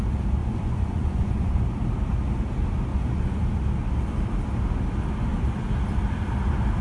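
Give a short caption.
Steady road and engine noise of a car travelling at highway speed.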